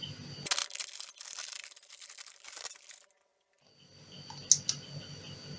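Plastic snack wrapper crinkling and tearing open for about two and a half seconds, a dense crackle of small clicks. Then a brief near-silent gap.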